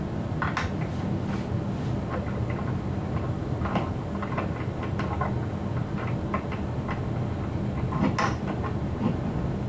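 Light, irregular clicks and taps of small screws and mounting-bracket parts being handled and fitted by hand, the sharpest about eight seconds in, over a low steady hum.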